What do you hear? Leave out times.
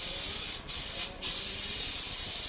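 Aerosol spray can spraying in long bursts: a steady hiss cut by short pauses.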